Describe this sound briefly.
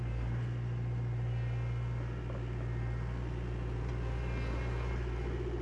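Diesel engine of the heavy equipment working the Beak concrete-removal attachment, running steadily while concrete slabs are pried up and loaded. Intermittent reversing beeps come in several short runs, and a few sharp knocks of concrete can be heard.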